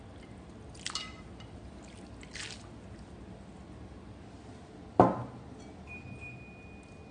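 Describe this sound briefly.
Kitchen handling sounds: scattered light clicks and clinks of dishes and utensils.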